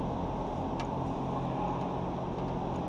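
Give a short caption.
Heavy-duty truck diesel engine idling steadily as a low, even drone, with a few faint clicks.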